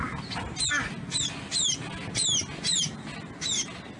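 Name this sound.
fledgling bird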